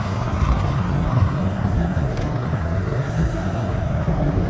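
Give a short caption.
Boat motor running steadily at low speed with an even low hum, holding the boat on a spot against the current. A few sharp clicks sound over it.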